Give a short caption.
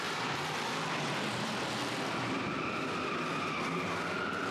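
Drift car sliding sideways with its tyres squealing continuously, a long wavering squeal over a steady hiss of scrubbing rubber, the engine running underneath.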